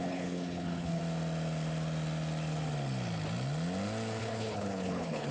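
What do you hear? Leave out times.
Off-road 4x4's engine held at high revs as it churns through deep mud.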